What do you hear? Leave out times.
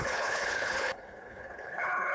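Class 37 diesel engine sound from a model locomotive's onboard sound card, running steadily through the model's small speaker.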